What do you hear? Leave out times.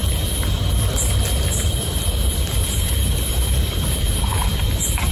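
A steady, high-pitched chorus of crickets, faint over a low rumble.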